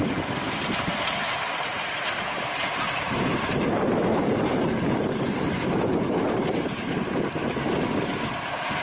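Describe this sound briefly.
John Deere 6145R tractor's six-cylinder diesel engine running under steady working load as it pulls a PTO-driven KUHN rotary haymaking implement across cut grass, the sound swelling and fading as the tractor passes.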